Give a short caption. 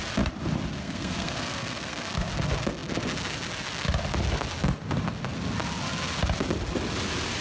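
Aerial fireworks display: a rapid, irregular series of launch thumps and shell bursts.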